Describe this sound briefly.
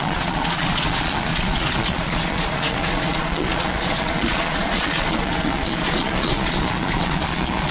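Plastic bag crinkling and rustling in quick, irregular crackles as gloved hands handle fish inside it, over a steady low hum.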